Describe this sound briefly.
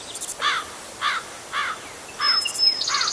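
Small songbirds singing.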